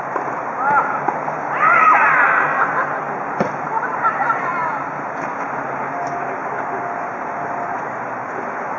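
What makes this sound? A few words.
players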